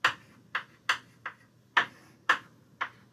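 Chalk tapping on a blackboard as short marks are drawn: about eight sharp taps at uneven intervals.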